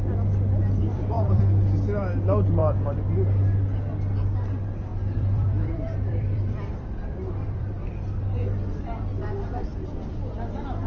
Rouen, France - Rouen station
A trip into the Rouen station, on a saturday afternoon, and taking the train to Paris.